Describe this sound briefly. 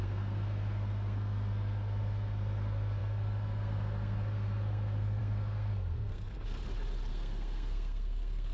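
Small wooden fishing boat's engine running under way, a steady low hum whose pitch steps down and up several times as the throttle is changed.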